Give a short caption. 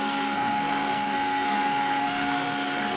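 Electric stand mixer with a wire whisk beating eggs and sugar until stiff.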